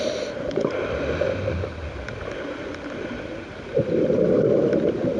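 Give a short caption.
Scuba diver breathing through a regulator: a hissing inhale and a gurgling rush of exhaled bubbles, two breath cycles in a row.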